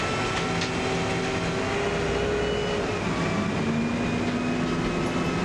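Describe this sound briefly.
Karosa B961E articulated city bus in motion, heard from inside the passenger cabin: its engine and drivetrain run steadily under a rumble of road noise. Several whining tones drift in pitch and step up a few times as the bus changes speed.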